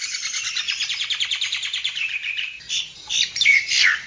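Common myna (jalak nias) singing: a fast run of repeated notes lasting nearly three seconds, then a few separate, varied calls, and another fast run beginning near the end.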